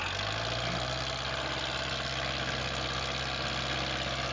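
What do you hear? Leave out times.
Diesel tractor engine running hard while pulling a trolley heavily loaded with sugarcane.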